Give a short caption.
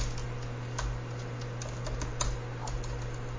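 Typing on a laptop keyboard while searching online: irregular, scattered keystroke clicks over a steady low hum.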